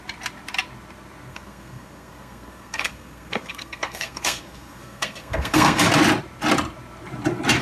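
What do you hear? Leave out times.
Sharp plastic clicks and knocks of a VHS cassette being handled.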